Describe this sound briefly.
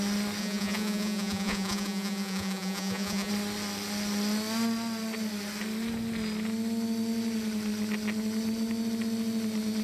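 Electric motors and propellers of a 500 mm multirotor drone with Sunnysky motors, heard through the drone's own onboard camera. The motors first spin on the ground with a low hum and a lot of vibration noise.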